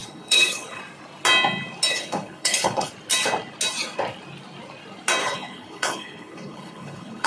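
Metal spatula clinking and knocking against a metal kadai while stirring vegetables: more than a dozen irregular strikes, several of them ringing briefly.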